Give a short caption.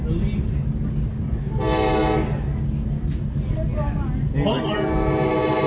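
Train air horn sounding a long blast, a short one and another long one for a road crossing, over the steady rumble of the moving passenger car.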